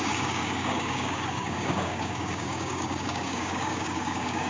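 Marine engine idling steadily, its low hum under a wide hiss of wind and sea.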